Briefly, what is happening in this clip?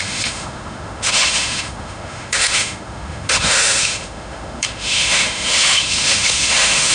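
A shovel working loose sandy soil: a string of short scrapes of the blade and hissing swishes of sand being tossed and poured into a hole.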